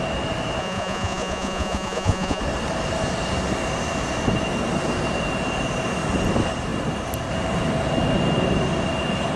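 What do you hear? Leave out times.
Boeing 737 MAX 9 jet on final approach and touching down.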